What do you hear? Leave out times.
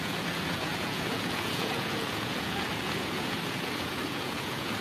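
Rain falling steadily on the river's surface, an even hiss.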